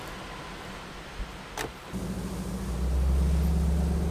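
A car door shuts about one and a half seconds in. Then the engine of the Morrvair, a Corvair-bodied off-road recovery rig, comes up to a loud, steady low drone as the rig pulls away.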